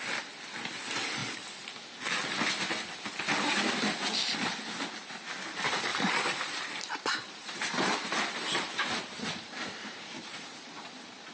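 A ferret scampering and hopping about on a duvet: irregular rustling of the bedding and soft patter of paws, with a few sharper knocks about seven and a half seconds in.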